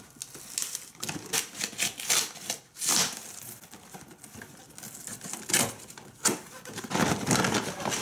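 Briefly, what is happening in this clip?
Cardboard toy box being torn open by hand: the glued end flap ripping and paper-backed cardboard scraping.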